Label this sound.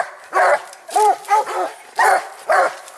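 dog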